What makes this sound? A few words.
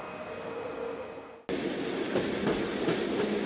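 train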